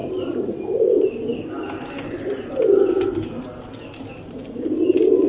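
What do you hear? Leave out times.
Several Teddy pigeons, a domestic breed, cooing in their loft.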